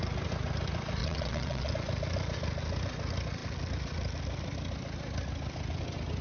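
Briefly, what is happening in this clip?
Farmall B tractor's four-cylinder engine idling steadily.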